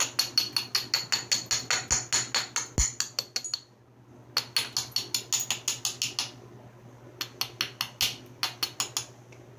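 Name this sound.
flint abrading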